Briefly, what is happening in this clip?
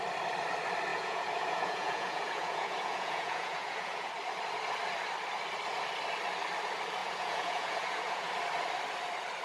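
A PKP Intercity TLK passenger train, an electric locomotive hauling a long rake of coaches, approaching and passing at speed.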